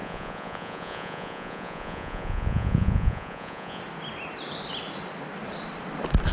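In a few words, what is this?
footsteps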